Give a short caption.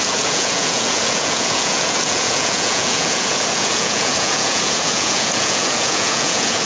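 Shallow river rapids rushing over boulders: a steady, loud rush of white water.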